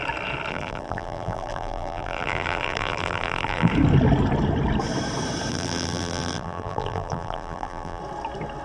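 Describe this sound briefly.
Scuba diver breathing underwater through an Atomic regulator.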